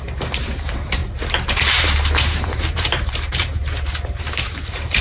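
Hands pressing and rubbing over fabric stretched on chicken wire: soft rustling and scratching with many small ticks, over a low steady hum.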